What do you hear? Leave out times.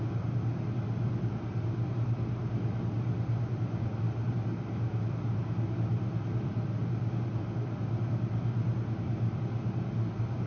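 A steady low mechanical hum over even background noise, unchanging throughout.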